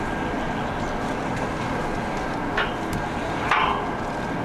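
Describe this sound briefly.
Steady background hubbub and hiss with a faint high steady tone, broken by a few sharp knocks.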